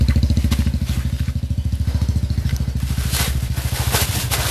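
A small petrol scooter engine idling steadily with an even, rapid low throb. Crackling rustles come in from about three seconds in.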